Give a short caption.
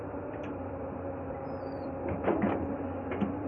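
Hyundai crawler excavator's diesel engine running at a steady drone with a held tone, while its bucket scrapes and presses down loose earth and rocks, giving scattered clunks and knocks as it levels and compacts the ground.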